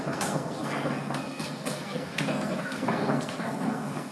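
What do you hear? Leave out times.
Small wheels of a child's skateboard rolling on a hardwood floor: a low rumble with irregular sharp clacks.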